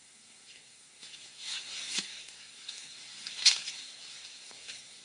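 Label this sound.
ice fishing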